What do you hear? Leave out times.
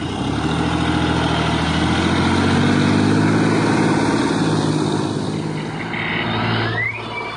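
John Deere farm tractor's diesel engine running and revving as it drives through deep, fast-flowing floodwater, its pitch rising and falling.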